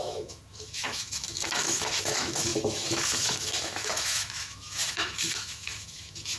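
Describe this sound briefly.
Sheets of paper being handled, slid and folded by hand on a tabletop.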